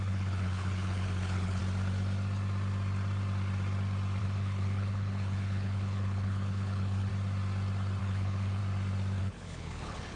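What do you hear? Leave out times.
Fiat tractor engine running at a steady, even speed, heard close from the driver's seat as the tractor drives over rough dirt.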